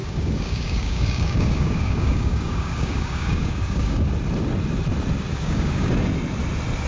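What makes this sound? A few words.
tractor engine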